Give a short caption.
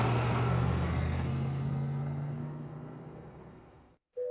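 Street traffic noise.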